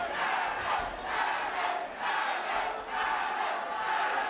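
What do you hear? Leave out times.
Boxing crowd in a large hall shouting and cheering on the fighters, many voices at once.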